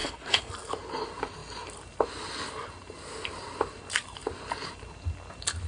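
Shell of a hard-boiled egg crackling and clicking in small, irregular snaps as it is picked off by hand, with some chewing.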